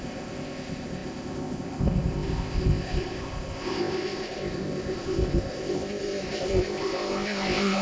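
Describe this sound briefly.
DJI Mavic Pro Platinum quadcopter's propellers whining as it hovers close and comes in to land in strong wind. The pitch dips and rises a couple of times as the motors work against the gusts.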